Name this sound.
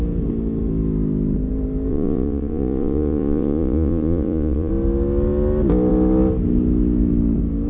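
motorcycle engine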